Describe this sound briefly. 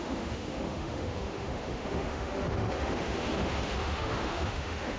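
Ocean surf breaking and washing up over the sand, swelling louder and fading again as each wave comes in, with wind rumbling on the microphone.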